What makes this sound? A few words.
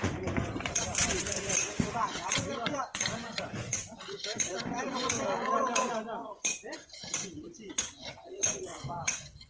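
rocks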